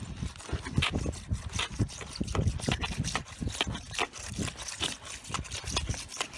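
Water and loose mineral sediment pouring out of a hole cut in the bottom of a water heater tank, with many irregular clicks and knocks over a low rumble. The tank is still draining a load of built-up minerals.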